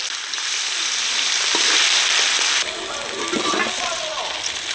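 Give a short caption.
Chicken leg pieces sizzling as they fry in hot oil in a large metal wok.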